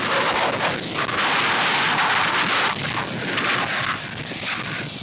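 Loud rushing noise of wind buffeting a snowboarder's camera microphone, mixed with the board sliding and scraping over the snow while riding downhill. It eases a little near the end.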